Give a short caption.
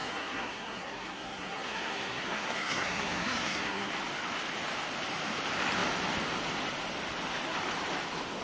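Sea surf breaking and washing over a shallow reef shore, a steady rushing that swells and eases as waves come in. Wind buffets the microphone.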